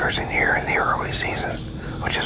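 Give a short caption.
A man whispering to the camera in hushed speech with short pauses. Behind it, a steady high-pitched insect chorus.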